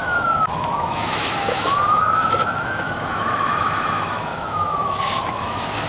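Several emergency-vehicle sirens wailing at once, their slow rising and falling tones overlapping. A short knock near the end.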